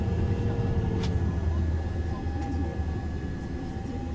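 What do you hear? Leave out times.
MAN Lion's City NL273 T2 city bus with an LPG engine idling at a standstill.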